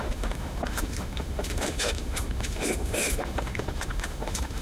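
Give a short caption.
Close-miked eating: biting and chewing fried pieces of food.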